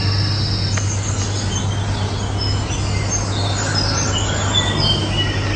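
Birds chirping in short, high calls scattered throughout, over a steady low hum.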